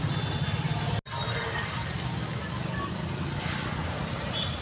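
Street traffic noise: a vehicle engine hums low for about the first second, the sound cuts out abruptly, then a steady traffic background continues.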